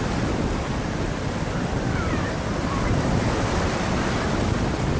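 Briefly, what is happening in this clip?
Sea of Azov surf breaking on the beach, a loud continuous rush, with strong wind buffeting the microphone.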